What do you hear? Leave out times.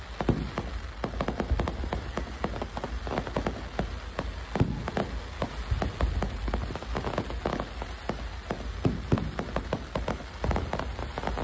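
Aerial fireworks display: a dense, continuous crackle of popping stars and shells, with irregular louder bangs among it.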